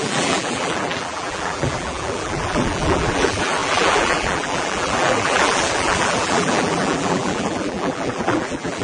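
Wind buffeting the microphone and sea water rushing past the hull of a sailboat under way, a steady noisy rush that swells louder in the middle.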